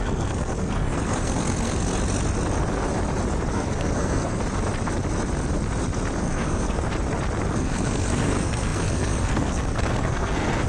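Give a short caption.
Massey Ferguson 241 DI tractor's three-cylinder diesel engine running steadily as the tractor drives along a road, with wind buffeting the microphone.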